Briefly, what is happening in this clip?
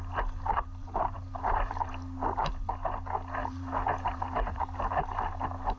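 Water splashing and lapping against an inflatable stand-up paddleboard under way: a dense, constant crackle of small splashes over a steady low hum.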